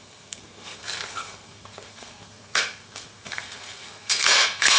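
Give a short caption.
Metal and polymer parts of a WE MSK (Masada ACR) gas blowback airsoft rifle clicking and clacking as it is handled: the upper and lower receivers are fitted together and the controls are worked. Irregular sharp clicks, some in quick clusters.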